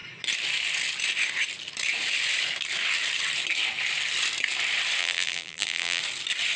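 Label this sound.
pouring liquid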